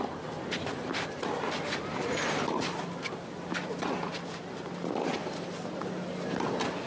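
Tennis ball struck back and forth in a baseline rally on a clay court: a sharp racket hit about every second and a half.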